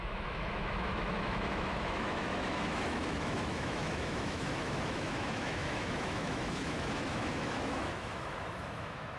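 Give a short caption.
High-speed electric train passing at speed.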